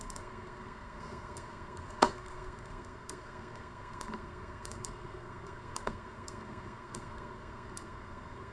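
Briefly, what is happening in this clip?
Computer keyboard and mouse clicks, tapped irregularly while working at a computer.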